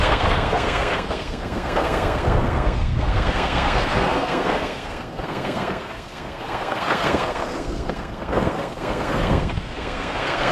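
Wind rushing over the GoPro microphone during a ski run, with skis hissing over the snow; the noise swells and fades in uneven surges.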